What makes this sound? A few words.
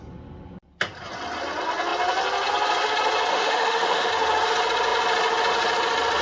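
lathe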